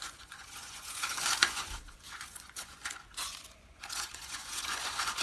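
Shredded paper basket filler rustling and crinkling as it is handled and pressed into a small cardstock basket, in uneven bursts with a sharp crackle a little under one and a half seconds in.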